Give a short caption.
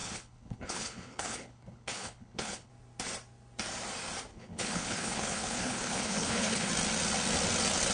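Aerosol can of Silly String spraying in a quick series of about ten short hissing bursts.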